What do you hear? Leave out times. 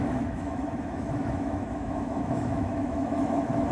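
Sound of a model diesel locomotive running, with steady engine and rail noise.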